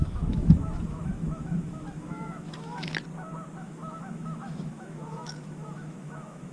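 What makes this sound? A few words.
birds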